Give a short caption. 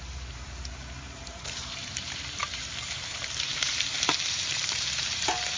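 Oil sizzling in a steel wok as chopped garlic and aromatics are stir-fried, with a metal spoon scraping and clinking against the pan.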